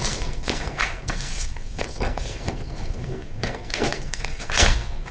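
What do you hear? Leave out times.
Packaging being unwrapped: a cardboard watch box handled while plastic wrap and a paper tear strip crinkle and tear. Irregular rustling and tearing with scattered clicks, loudest in a few bursts.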